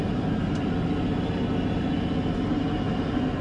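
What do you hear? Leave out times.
Fendt 924 Vario's six-cylinder diesel engine running steadily at about 1750 rpm, heard from inside the cab, under load while pulling a deep soil loosener.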